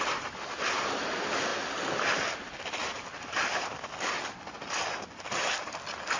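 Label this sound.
footsteps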